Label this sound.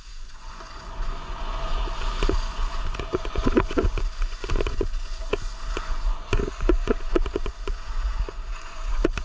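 skis on snow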